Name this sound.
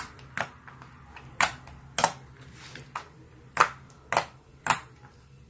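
slime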